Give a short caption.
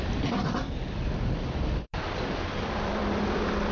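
Steady wind rush and rolling noise from riding a bicycle.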